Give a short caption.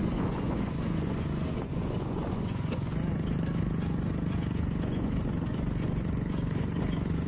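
Motorcycle engine running steadily at cruising speed, heard from on the moving bike.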